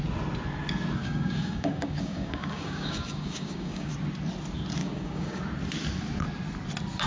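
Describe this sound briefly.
Hands fitting a sensor and small parts on a motorcycle carburetor.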